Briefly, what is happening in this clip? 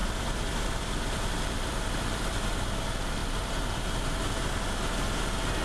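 Steady helicopter engine and rotor noise heard from inside the cabin, an even, unchanging rush with most of its weight low down.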